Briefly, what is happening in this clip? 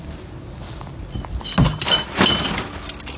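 AKS-74U short-barrelled Kalashnikov (5.45×39mm) firing short automatic bursts, in two groups.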